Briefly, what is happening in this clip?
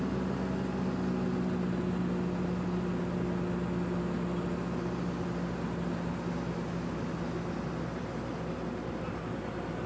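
Mobile crane's engine running under load while hoisting a steel truss.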